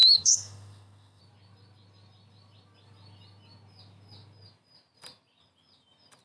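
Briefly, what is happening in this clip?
Cinereous tit (gelatik batu) singing.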